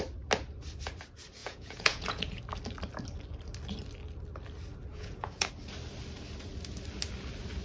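Gloved hands handling Comet cleanser canisters over a basin of thick suds, with several sharp taps and clicks, and liquid cleaner poured from a bottle into the foam with soft wet, dripping sounds.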